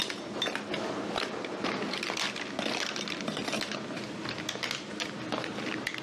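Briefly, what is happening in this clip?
Abalone shells clattering and clinking against one another and a plastic tray as they are scraped off with a knife.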